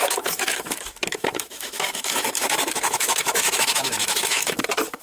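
A knife sawing through a thin plastic soft-drink bottle: a run of irregular scratching and scraping strokes, with the plastic crinkling as it is cut and gripped.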